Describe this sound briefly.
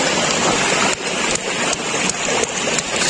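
Steady rush of a stream.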